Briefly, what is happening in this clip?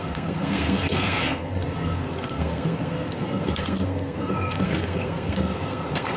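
Paper application tape and vinyl backing sheet being rubbed down and peeled off a glass fridge door by hand.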